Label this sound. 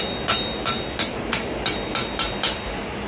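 hammer and anvil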